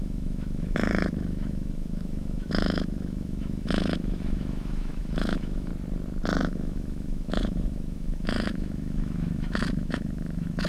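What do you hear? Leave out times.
Domestic cat purring steadily.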